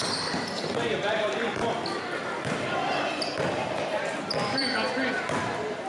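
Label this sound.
basketball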